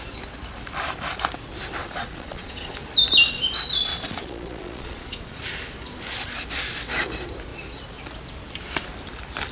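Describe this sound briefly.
A knife cutting through a ripe jackfruit and hands pulling the pulp apart: soft cutting and tearing with scattered small clicks.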